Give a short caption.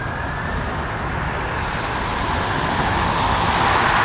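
Airbus A321 jet engines running at taxi power, a steady whine and rumble.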